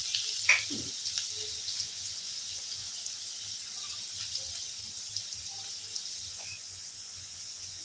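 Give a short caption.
Chopped green chillies, mustard seeds and cumin frying in hot oil in a kadhai: a steady sizzle with scattered small crackles.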